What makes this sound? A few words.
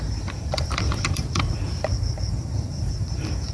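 air rifle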